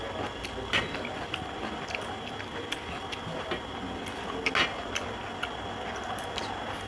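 Sharp clinks of a bowl and dish against a metal plate and soft squishing of mashed roasted aubergine being scraped and mixed with rice by hand. Two clinks stand out, one about a second in and a louder one a little before five seconds in.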